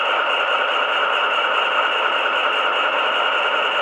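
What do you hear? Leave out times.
Recorded sound of an HST power car's Paxman VP185 diesel engine idling steadily, played by a model locomotive's DCC sound decoder through its small speaker. It comes out thin.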